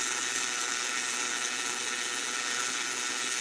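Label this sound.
welding arc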